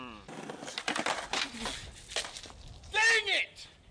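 A man's falling 'mm' of satisfaction after a sip, followed by about two seconds of dense crackling and clicking, then a short loud vocal exclamation near the end.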